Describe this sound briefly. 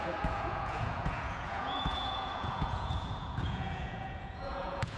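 Indoor volleyball rally: players shouting and calling to each other, with repeated hits and bounces of the ball, echoing in a large sports hall.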